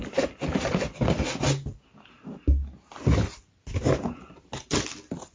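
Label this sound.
packaging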